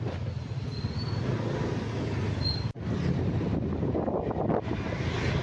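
Steady rumble of a moving vehicle's engine and road noise, heard from the vehicle itself; the sound cuts out for an instant about three seconds in.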